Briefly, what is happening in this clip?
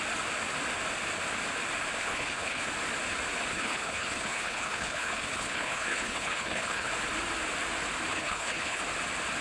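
Flowing water rippling and rushing steadily.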